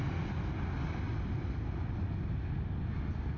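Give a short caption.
Jet airliner's engines spooling up in a rising whine that levels off into a high steady whine. Loud, steady jet engine noise builds under it as the plane accelerates along the runway on its takeoff run.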